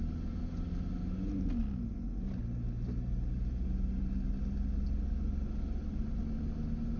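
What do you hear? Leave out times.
VW T25 camper's swapped-in TDI turbo-diesel engine heard from inside the cab under way.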